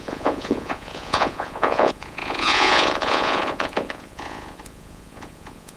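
Clicks and knocks of handling at an old door, then a creak of about a second and a half as the door swings on its hinges.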